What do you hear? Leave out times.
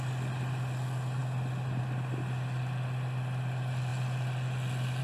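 Rice combine harvester running steadily as it cuts and threshes a paddy, a constant low engine hum with an even mechanical hiss over it.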